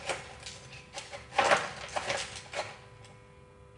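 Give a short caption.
Water poured from a plastic jug trickling faintly into a metal pot of crushed ice.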